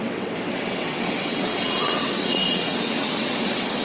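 Sizzling from a pan of chayote thokku frying uncovered as its water cooks off. It rises a little under a second in, is loudest around two seconds, then eases to a steady hiss.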